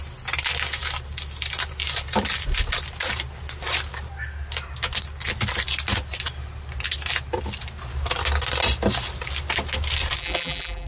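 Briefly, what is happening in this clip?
Clear plastic packaging bag crinkling and rustling in irregular crackles as a fabric tote bag is handled and slipped inside it for packing.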